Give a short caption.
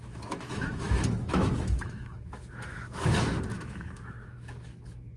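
Network cable and pull string being dragged by hand through a hole in wooden basement framing: irregular rustling and scraping.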